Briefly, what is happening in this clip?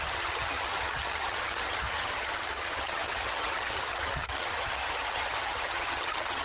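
Small birds chirping and twittering high over a steady rushing hiss.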